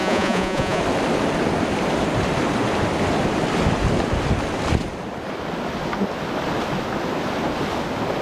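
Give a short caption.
Whitewater rushing in a river rapid: a steady, loud wash of water noise with wind buffeting the microphone.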